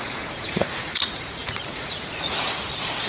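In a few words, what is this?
click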